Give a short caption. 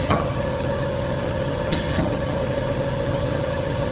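Semi-automatic coffee valve applicator machine running: a steady hum from its vibration-plate valve feeder.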